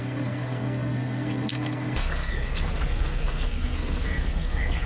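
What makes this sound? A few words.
insect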